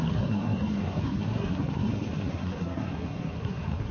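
Harley-Davidson V-twin motorcycle engine running at low speed, a steady low-pitched pulsing that fades slightly.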